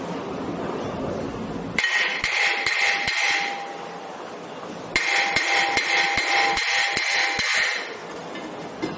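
Hammer blows on the brake rotor of a 2016 Toyota Sienna, knocking it off the front hub. There are two flurries of rapid strikes, one about one and a half seconds in and a longer one about four and a half seconds in, each with a steady ringing tone.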